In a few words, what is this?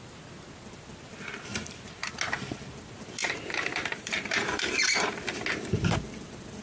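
toy car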